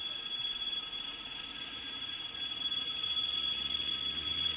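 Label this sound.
electric train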